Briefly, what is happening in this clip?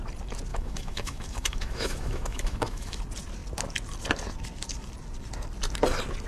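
A person chewing and biting cooked shellfish, with the shells crackling as they are peeled apart; many short, irregular crunches.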